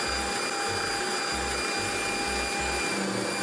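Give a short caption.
Bosch stand mixer's motor running steadily, driving a pasta-roller attachment as folded dumpling dough is fed through the rollers. There is a constant whir with a low rumble that swells and dips as the dough passes.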